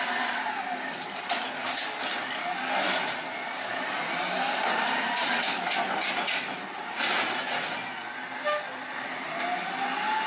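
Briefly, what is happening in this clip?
Mack cabover garbage truck's diesel engine running and repeatedly revving up and down as its automated side-loader arm cycles, with sharp clanks and bangs of carts being handled and dumped.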